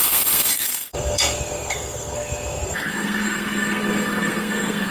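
Angle grinder grinding steel, a loud rushing noise that fades out within the first second. Then a single sharp click, and from about three seconds in a faint steady hum.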